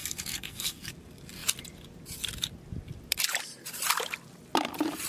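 Sea snail shells clicking and scraping as they are picked off a rock with metal tongs and gathered in the hand, with water sloshing in the shallow tide pool. Irregular sharp clicks come throughout.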